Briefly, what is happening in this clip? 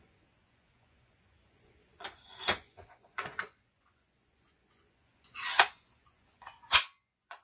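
Clicks and snaps of a Powerfist 18-gauge brad nailer's metal magazine being opened and slid to take out the nails: a string of short, sharp clacks with pauses between them.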